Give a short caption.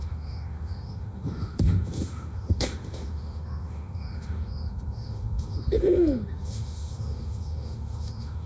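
A soccer ball kicked on a grass lawn.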